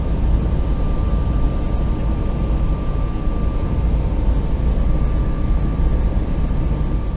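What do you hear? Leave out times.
Steady low running rumble of a Stadler KISS double-deck electric train, heard inside the passenger saloon, with a faint steady whine above it.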